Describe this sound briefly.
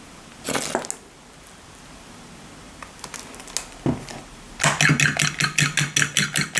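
A metal fork beating a raw egg in a ceramic bowl, clinking against the bowl in rapid, even strokes.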